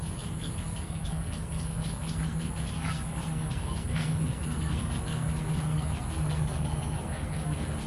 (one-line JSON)
{"title": "大安森林公園, Da'an District, Taiwan - Bird calls", "date": "2015-06-28 19:41:00", "description": "Bird calls, in the Park, Traffic noise\nZoom H2n MS+XY", "latitude": "25.03", "longitude": "121.54", "altitude": "13", "timezone": "Asia/Taipei"}